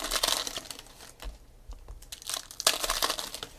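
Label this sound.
foil wrapper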